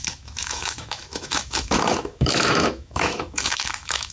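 Scissors snipping through a crinkly plastic wrapper, then the wrapper crackling and crinkling as it is pulled open by hand, thickest about halfway through.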